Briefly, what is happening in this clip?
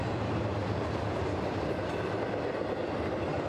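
Freight cars of a mixed manifest train (covered hoppers, tank cars, boxcars) rolling past, a steady rumble and clatter of steel wheels on the rails.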